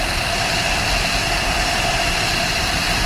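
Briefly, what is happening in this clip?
Sportbike engine running at a steady cruise, mixed with loud, unbroken wind rush over the camera's microphone.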